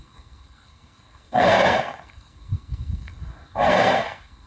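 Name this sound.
horse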